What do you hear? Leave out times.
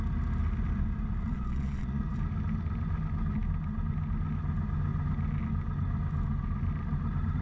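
Motorcycle engines running steadily at a slow cruising pace, heard from a bike on the move.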